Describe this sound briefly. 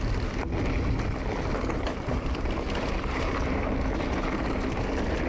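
Mountain bike riding a dirt trail: tyre noise and the bike rattling over rough ground, with wind buffeting the microphone.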